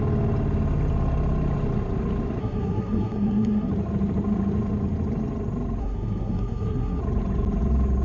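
Small boat's outboard motor running steadily, with a low rumble and engine drone.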